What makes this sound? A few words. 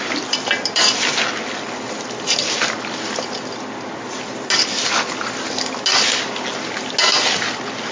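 spoon and bowl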